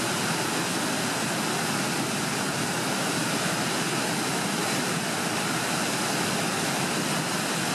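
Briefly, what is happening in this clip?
Steady rush of whitewater from the Skookumchuck tidal rapids, running during a very large tidal exchange.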